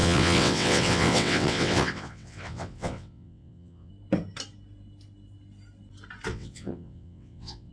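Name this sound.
plastic bag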